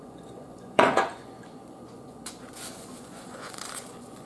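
A glass tumbler set down on a table with one sharp knock about a second in, a brief ring after it. Quieter clatter and rustle of a dinner plate being handled follows.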